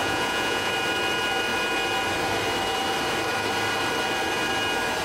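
Steady electrical hum and hiss with several thin, high, steady whining tones. One of the highest tones stops near the end.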